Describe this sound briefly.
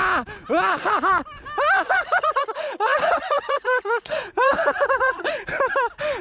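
A person's wordless voice.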